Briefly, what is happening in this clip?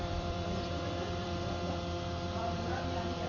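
Steady electrical-sounding hum with several constant tones over a faint hiss, unchanging throughout.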